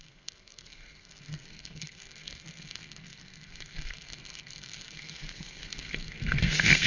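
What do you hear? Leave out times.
Snowboard scraping and hissing over snow, heard on a body-mounted action camera, broken by knocks and scuffs as the rider goes down.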